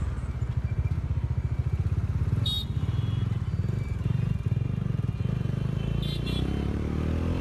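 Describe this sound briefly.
Bajaj Dominar 400's single-cylinder engine running steadily on the move.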